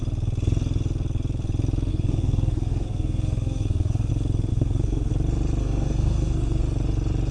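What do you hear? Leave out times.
ATV engine running steadily as the quad is ridden over a muddy, rocky trail.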